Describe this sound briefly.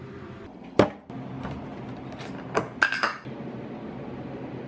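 Handling noise from a plastic juice bottle being taken off a wire fridge shelf: a few sharp knocks and clicks.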